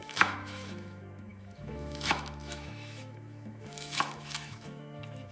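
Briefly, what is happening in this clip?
Chef's knife chopping through a bunch of fresh spinach on a wooden cutting board.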